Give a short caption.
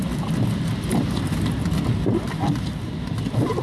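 Car cabin noise while driving on a snow-covered road: a steady low rumble of engine and tyres, broken by irregular short knocks and clunks.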